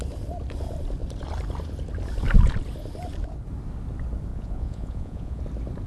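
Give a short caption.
Shallow sea water sloshing around legs wading knee-deep, over a steady low rumble.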